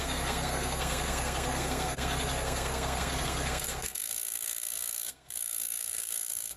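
Impact wrench hammering steadily on a truck's rear brake caliper bolt for about four seconds. It then runs with a lighter, hissier sound in two short bursts and stops near the end.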